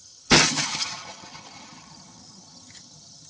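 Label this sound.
rifle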